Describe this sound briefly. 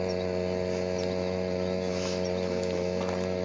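Steady electrical hum made of several unchanging tones, with a few brief soft swishes.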